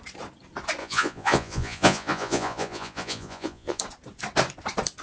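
Close-miked eating: chewing and lip-smacking with chopsticks clicking against a bowl, as many quick irregular clicks and smacks.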